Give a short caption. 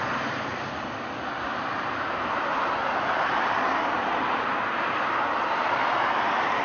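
Twin jet engines of a British Airways Airbus A320-family airliner at takeoff power as it lifts off and climbs away.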